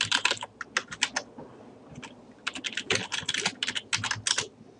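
Typing on a computer keyboard: two quick runs of keystrokes with a pause of about a second between them.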